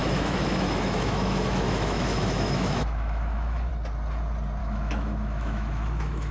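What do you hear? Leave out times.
A tractor-driven feed auger runs loudly, unloading ground corn.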